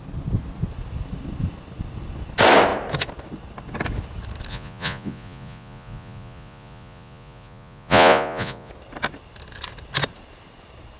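Two rifle shots from a Savage 12 LRP bolt-action rifle in .260 Remington, firing 147-grain Hornady ELD-M handloads, about five and a half seconds apart, each trailing off in a short echo. After each shot come a few sharp clicks as the bolt is worked to eject the case and chamber the next round.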